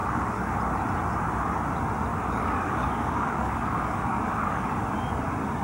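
Steady outdoor background noise, an even hum and hiss with no distinct events.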